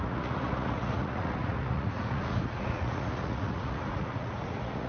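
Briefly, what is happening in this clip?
Road traffic passing on a busy highway, swelling and fading as cars and trucks go by.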